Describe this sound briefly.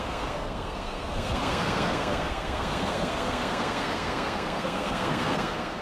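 Small waves breaking and washing up a sandy beach.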